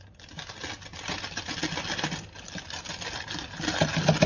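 Plastic piping bag crinkling and rustling as hands work it open in a cup and fill it with meringue.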